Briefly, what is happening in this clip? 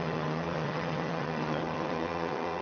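UNION BFP 130 CNC floor boring mill running: a steady mechanical hum with several steady tones.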